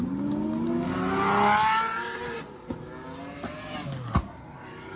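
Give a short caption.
Lamborghini Aventador V12 supercars on aftermarket exhausts accelerating hard past one after another.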